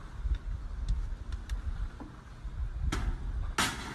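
Low rumble with a few faint clicks, then a sharp crack about three seconds in and a louder, sharp bang just before the end.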